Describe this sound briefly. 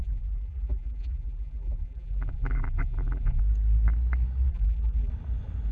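Old Range Rover driving slowly over a rough dirt track, heard from a camera on its bonnet: a steady low engine and drivetrain rumble, with many sharp clicks and knocks as the vehicle jolts over the ground.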